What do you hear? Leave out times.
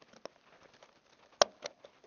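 Small clicks, scrapes and rustles of hands pushing an electrical insert into a flush wall box and turning its screws with a screwdriver, with a few sharper clicks.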